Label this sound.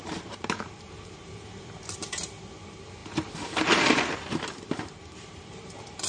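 pasta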